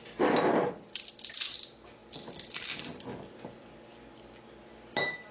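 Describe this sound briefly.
Garlic clove being crushed in a metal garlic press over a glass mason jar: a few clicks as the press is handled.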